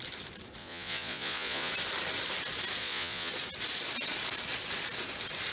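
A clear plastic bag crinkling and rustling as it is pulled open by hand, getting louder about a second in.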